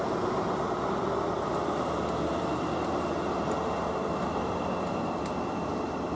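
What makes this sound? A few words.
diesel train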